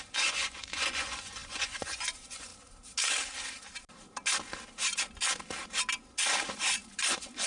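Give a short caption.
A hand digging tool scraping and chopping into hard, icy snow: irregular strokes of crunching and scraping, several in quick runs with short pauses between.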